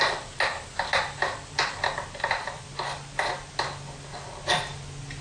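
Light metallic clicks, about a dozen at an uneven pace, from fork parts being handled by hand at the top of a Honda XR650L front fork tube; they stop about five seconds in.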